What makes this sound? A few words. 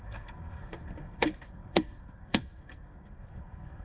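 hammer taps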